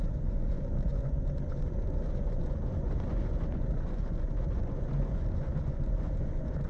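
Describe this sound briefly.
Steady wind rumble over an action camera's microphone during a fast downhill ride on a Brompton folding bike, mixed with the rolling noise of its tyres on asphalt.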